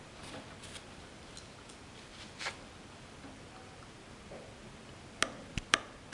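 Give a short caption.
A knife cutting a piece from a soft milk-soaked caramel cake in its dish.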